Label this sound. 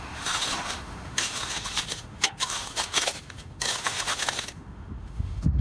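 clam rake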